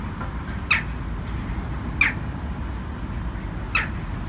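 A bird giving short, sharp, high calls, five of them about a second apart.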